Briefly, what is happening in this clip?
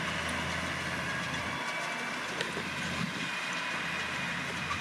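New Holland T6070 tractor engine running as it pulls a Vicon round baler, together with the baler's mechanical working noise.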